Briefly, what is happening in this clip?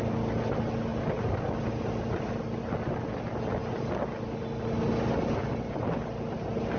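Motorboat engine running steadily under way, towing an inflatable tube, with wind buffeting the microphone and the rush of the wake.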